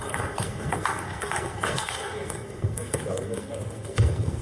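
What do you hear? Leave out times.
Table tennis balls clicking off bats and tables in an irregular patter, from the rally at the near table and from the other tables around it, with voices in the hall.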